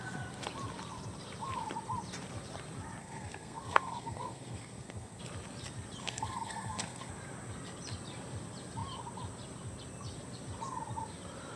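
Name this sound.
chicken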